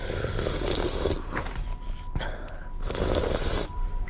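A person slurping hot soup in three breathy sips, drawing in air to cool it.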